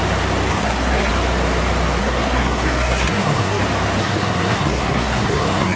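Dyno-room noise: a steady, loud rush of air over a low, steady hum. The hum shifts lower a little under three and a half seconds in, and the sound cuts off abruptly near the end.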